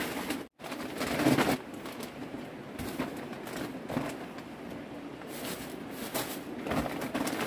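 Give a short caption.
Plastic bags rustling and crinkling as they are handled and rummaged through, in irregular bursts.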